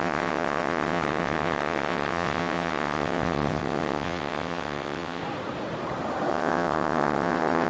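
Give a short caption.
Surf washing on the beach and wind on the microphone, swelling and easing a few times, with a toy RC monster truck's small electric motor whirring as it drives over the wet sand.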